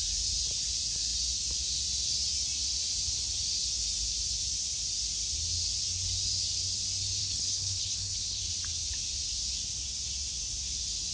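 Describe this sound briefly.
Steady, high-pitched, unbroken buzzing chorus of cicadas in summer.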